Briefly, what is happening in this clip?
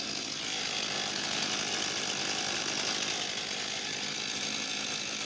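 Two-stroke STIHL chainsaws, an MS 261 C-M and an MS 391, idling side by side with a steady engine buzz.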